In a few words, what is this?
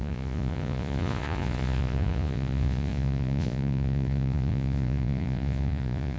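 motor vehicle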